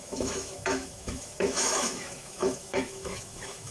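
Wooden spatula stirring and scraping a thick masala of onion and spice powders in a stainless steel pot, with a faint sizzle of the paste frying in oil under it. The strokes come as separate scrapes at irregular intervals. The spice powders are being roasted until the oil separates.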